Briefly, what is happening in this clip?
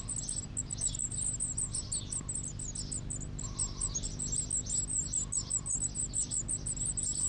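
Redstart nestlings begging.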